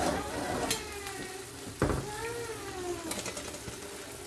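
Eggs frying in a nonstick pan with a faint, steady hissing sizzle. Over it come a few slow, gliding voice-like tones that rise and fall, and there is a sharp click about two seconds in.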